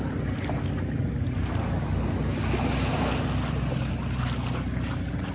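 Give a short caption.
Boat engine running steadily, with wind and rushing water.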